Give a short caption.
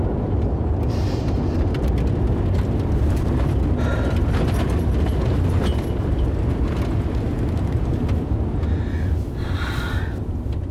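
Steady low road and engine rumble inside a moving car.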